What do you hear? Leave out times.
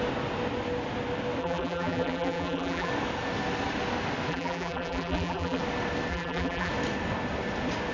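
VL80S two-section electric freight locomotive and its train of tank cars and timber flat wagons rolling past, a steady rumble of wheels on rail with a steady hum.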